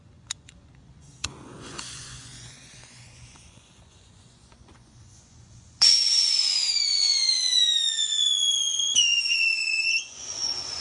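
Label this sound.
whistle firework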